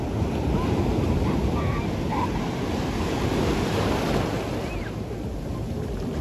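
Ocean waves breaking and surf washing through the shallows, a steady rush that swells louder in the middle and eases slightly toward the end.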